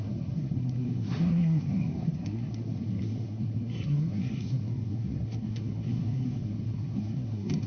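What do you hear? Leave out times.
Steady low rumble of a car's engine and tyre noise heard from inside the cabin while driving.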